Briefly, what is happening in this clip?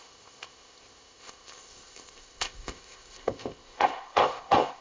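Mallet knocking the wooden rails and stiles of a glued door frame together: a few light taps.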